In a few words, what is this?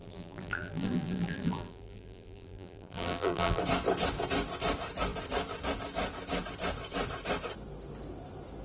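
grater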